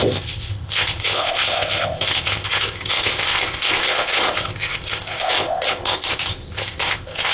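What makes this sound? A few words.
sachet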